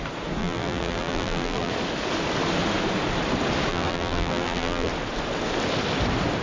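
Outdoor ambience of wind and small waves washing on a lakeshore: a steady wash of noise that swells about three and a half to five and a half seconds in and eases off near the end.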